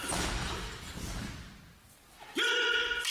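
Battle shouts (kiai) from stage-combat fighters: two short, loud cries about three seconds apart, each ending with a sharp crack of practice swords striking.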